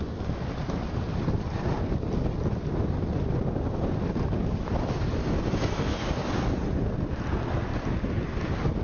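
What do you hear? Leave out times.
Wind buffeting the microphone of a camera on a moving bike.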